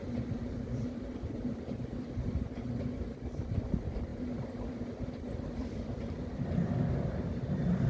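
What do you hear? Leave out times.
PKP Intercity passenger coaches rolling slowly over a level crossing.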